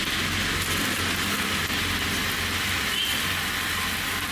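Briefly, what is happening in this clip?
Wheat parottas sizzling in oil on a large flat griddle, a steady hiss.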